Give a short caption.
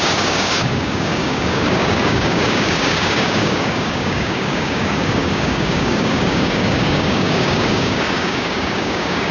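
Sea surf breaking and washing over rocks: a steady rushing that swells and ebbs, and changes abruptly a few times.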